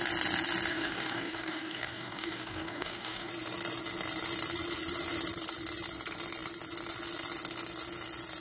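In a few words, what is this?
welder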